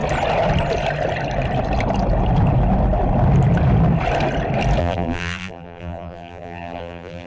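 Underwater sound beside a moving boat: a dense rush of water with a low hum from the boat's engine and propeller, with many short clicks scattered through it. The level drops sharply about five and a half seconds in.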